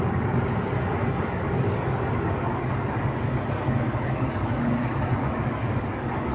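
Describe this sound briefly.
Steady road and engine noise inside a Ford car's cabin, cruising at highway speed.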